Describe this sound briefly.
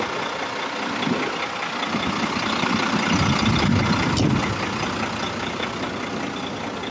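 Heavy truck diesel engine idling steadily.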